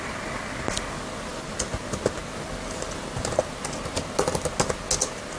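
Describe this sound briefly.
Laptop keyboard being typed on.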